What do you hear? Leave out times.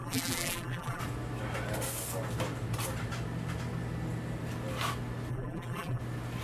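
Steel plastering trowel working wet plaster: short scrapes and light metallic clinks, with a few longer hissing strokes, over a steady low hum.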